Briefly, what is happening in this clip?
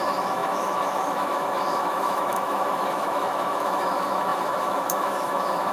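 A steady background hum, with faint short scraping sounds of a hand carving gouge paring small cuts into a wooden gunstock.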